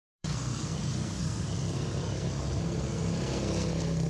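Silence for the first half-second, then a steady motor-vehicle engine hum with road noise cuts in and runs on, loud and even.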